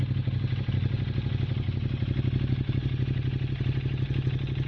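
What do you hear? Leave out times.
Ducati Multistrada 1200's L-twin engine idling steadily through a full Termignoni exhaust system.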